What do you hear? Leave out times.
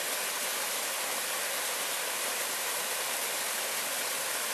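A small waterfall and rocky stream cascade with a steady rush of water. The sound is an even, bright hiss with little low rumble, unchanging throughout.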